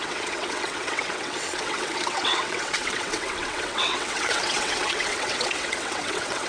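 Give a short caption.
A shallow rocky stream trickling steadily.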